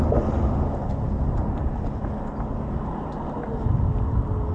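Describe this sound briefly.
Steady low rumble of wind on the microphone and road noise from a Hiboy S2 Pro electric scooter riding on solid tires.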